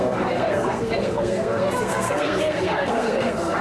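Babble of many voices talking at once: several small-group conversations overlapping in a room, with no single voice standing out.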